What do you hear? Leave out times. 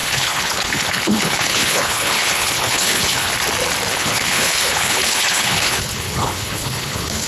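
Shrimp, mushrooms and broccoli sizzling and crackling in hot oil in a frying pan, with a few sharp clicks of tongs.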